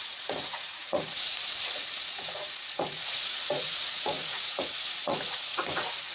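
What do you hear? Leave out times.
Sliced onions sizzling in oil in a nonstick frying pan over a low flame, softening as they sauté. A slotted wooden spatula stirs them, knocking against the pan in frequent, irregular taps over the steady hiss.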